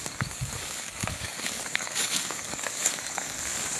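Footsteps and rustling of several people walking through tall grass, with scattered short clicks and snaps.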